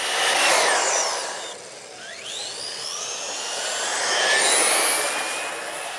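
RC buggy's brushless electric motor on a 3S LiPo, whining at speed on a flat-out top-speed run. The high whine peaks as the buggy passes about half a second in and drops sharply in pitch as it goes away. It rises again as the buggy accelerates and makes a second pass near four and a half seconds in.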